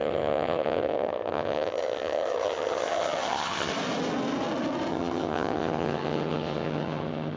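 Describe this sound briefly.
McDonnell Douglas F-15 Eagle fighter taking off in afterburner and flying a low, fast pass before climbing away; its twin jet engines make a loud, continuous roar.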